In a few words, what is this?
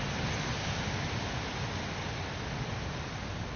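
ocean waves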